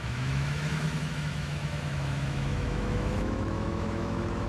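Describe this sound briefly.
Aerolite 103 ultralight's engine and propeller running, the pitch rising and falling with throttle changes.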